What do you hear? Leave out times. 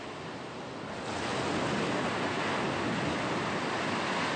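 Ocean surf.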